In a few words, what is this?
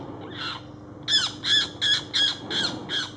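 bird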